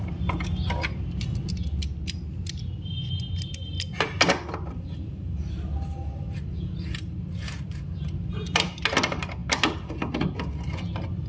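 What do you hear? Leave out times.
Metal clicks, knocks and scraping from an adjustable wrench working the slotted collar at a Yamaha RX100's exhaust pipe-to-silencer joint, squeezing it to stop an exhaust leak.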